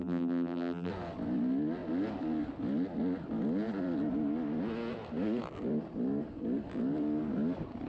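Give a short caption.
Dirt bike engine revving up and down continually as it climbs a snowy trail.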